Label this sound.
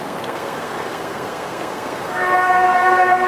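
train horn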